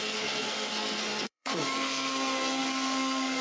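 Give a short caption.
Steady machine hum with a whine of several steady tones.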